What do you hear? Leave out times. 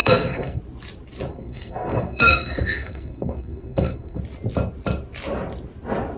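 Metal spoon scraping and clinking against a glass mixing bowl while stirring chicken salad, in scattered, uneven knocks, some ringing.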